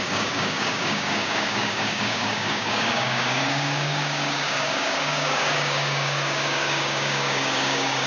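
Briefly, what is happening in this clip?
Turbocharged diesel of an International pulling tractor running hard under load.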